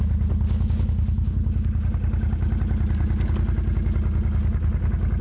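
Can-Am Renegade 800 ATV's V-twin engine running steadily with an even pulse while the quad drives through deep snow.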